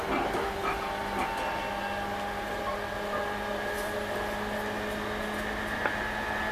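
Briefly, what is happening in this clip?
Interior noise of a commuter train car: the steady rumble and hum of the train running.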